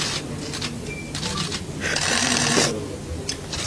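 Camera shutters clicking in rapid bursts, densest about two to three seconds in.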